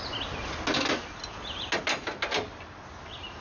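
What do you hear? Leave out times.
Irregular metallic clicks and knocks of hand tools and air-line fittings being worked on a semi truck's back deck as the air lines are connected.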